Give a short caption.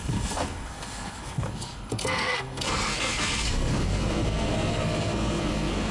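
A few knocks.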